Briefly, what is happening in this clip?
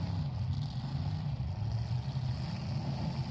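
Several demolition-derby cars' engines revving hard at once, their pitches rising and falling as they push and ram each other in the mud, with a few knocks of collisions.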